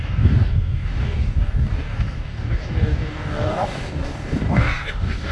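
Steady low wind rumble on the microphone aboard a small motorboat trolling over choppy water, with faint voices in the background.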